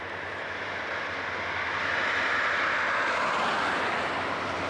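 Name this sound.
diesel locomotive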